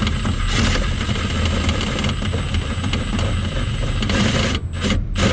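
A steady mechanical running noise with a low rumble and a faint high whine, broken by a few short surges near the end.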